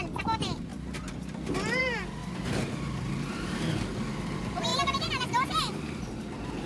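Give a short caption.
Steady low running noise of a road vehicle, heard from inside as it moves along.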